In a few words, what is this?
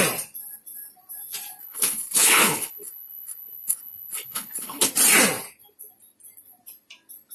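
air blow gun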